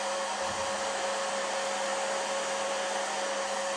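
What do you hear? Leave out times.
Corded heat gun running continuously, a steady airflow rush with a constant motor hum. It is blowing hot air on a lump of PLA to soften it.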